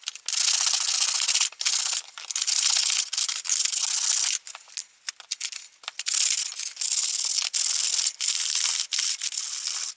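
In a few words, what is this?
sandpaper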